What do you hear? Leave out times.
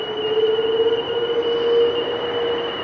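Airbus A330-200's Rolls-Royce Trent 700 turbofans running at low taxi thrust as it lines up for takeoff.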